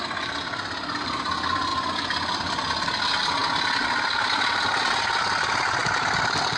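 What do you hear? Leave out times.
Sound-fitted Bachmann OO-gauge Class 25 model diesel running with SWD U-Drive engine sound from its double iPhone mini speaker, along with the running noise of its train of coaches on the track. It grows louder as the train passes, falls away.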